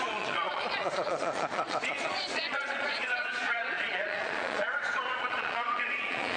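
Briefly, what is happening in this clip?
A man's voice amplified through a handheld megaphone, buzzy and hard to make out.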